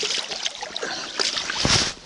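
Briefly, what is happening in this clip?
Boots squelching and sloshing in shallow muddy water, with a string of irregular splashes.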